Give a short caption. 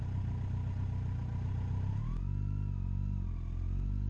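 Engine of the vehicle carrying the camera, heard onboard, pulling through the gears.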